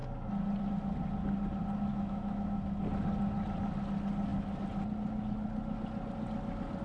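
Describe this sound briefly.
Fishing boat's motor running steadily with a constant hum as the boat moves to find the fish again.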